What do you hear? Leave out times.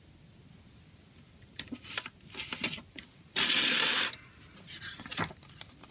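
Hands handling a plastic CD jewel case: scattered light clicks and taps.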